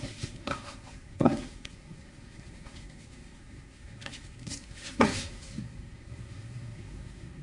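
Pencil drawing on a sheet of paper on a table: a scatter of short scratchy strokes and taps, the two loudest about one and four and a half seconds in, over a steady low hum.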